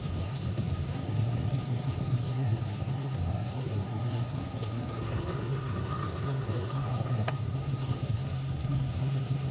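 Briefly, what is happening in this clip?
Pork belly slices sizzling and crackling steadily in hot oil in a wok, over a steady low hum.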